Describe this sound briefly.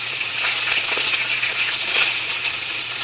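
Food sizzling on a hot surface: a steady hiss with scattered small pops and crackles, over a faint low hum.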